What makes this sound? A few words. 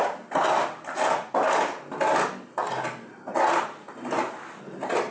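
pig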